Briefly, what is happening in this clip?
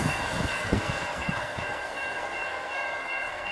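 Double-stacked container wagons of a long freight train rolling past on the rails.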